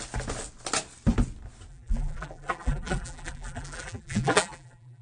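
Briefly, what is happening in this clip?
Cardboard trading-card box being opened and handled with sharp knocks and scrapes.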